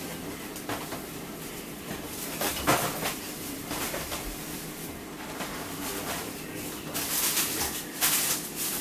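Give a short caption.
Kitchen clatter from cupboard doors and kitchenware being moved about while someone searches the cabinets for canned spinach: scattered knocks and clinks over a steady low hum.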